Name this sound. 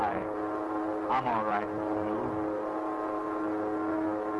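ship siren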